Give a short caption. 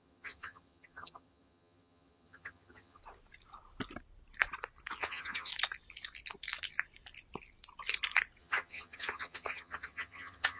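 A cat biting and chewing dried seaweed sheets, close up.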